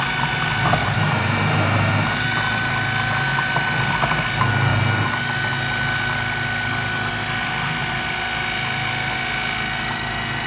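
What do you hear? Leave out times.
KitchenAid food processor running steadily as it shreds broccoli fed down the chute: a constant motor whine with light clicking from the pieces against the spinning disc.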